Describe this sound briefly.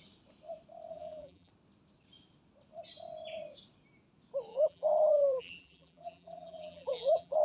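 Spotted dove cooing over and over, its deep notes coming in short groups with brief pauses.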